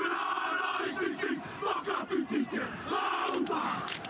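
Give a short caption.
A rugby team performing a haka: a group of men shouting and chanting the Māori war cry in unison, with frequent sharp slaps and stamps.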